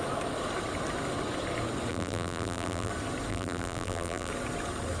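Steady outdoor city background noise, with a low hum that grows a little stronger about two seconds in.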